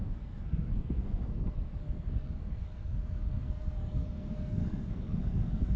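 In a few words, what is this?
wind noise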